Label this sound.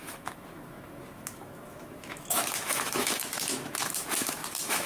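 snack bag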